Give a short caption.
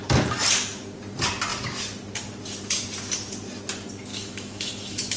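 Brush scrubbing inside the propeller chamber of a Deltec MCE300 skimmer pump over a stainless-steel sink: irregular scratching and small plastic clacks and knocks.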